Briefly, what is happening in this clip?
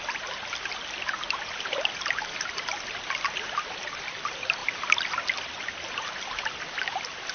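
Steady trickling water, with many small irregular splashes and drips over a constant wash.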